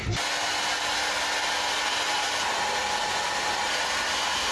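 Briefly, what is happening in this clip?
Handheld hair dryer blowing steadily as it dries a Bichon Frisé's coat.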